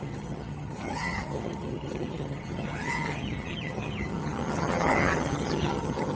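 Crows cawing: three single caws about two seconds apart, with a few short bird chirps between the second and third.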